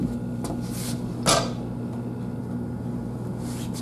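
A few light clacks and knocks of training weapons being handled as a long blade is put down and a short training blade picked up, the sharpest knock about one and a half seconds in.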